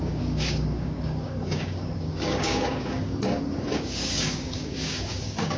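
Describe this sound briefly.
Scattered light knocks, clicks and rustles of hands handling a Sony mini component stereo's casing and a hand tool, about half a dozen short knocks spread through, over a steady low hum.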